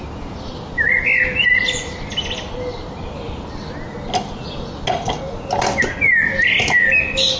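A bird chirping in two short bursts of quick, warbling whistles, about half a second in and again about five and a half seconds in. A few sharp clicks come in between.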